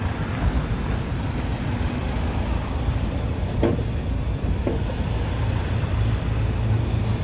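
Street traffic: a steady low engine rumble from road vehicles, with a few faint short knocks about three and a half and four and a half seconds in.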